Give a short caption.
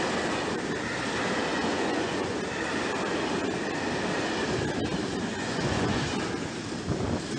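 A freight train of hopper wagons rolling past close by, its wheels clattering and rumbling on the rails.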